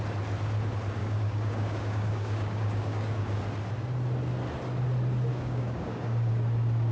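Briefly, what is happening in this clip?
Tour boat under way: the engine drones steadily under the rush of water past the hull and wind on the microphone.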